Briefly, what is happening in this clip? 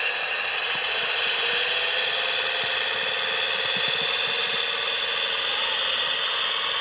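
Drive motor and gearbox of a radio-controlled scale tractor whining steadily as it drags chained logs through snow.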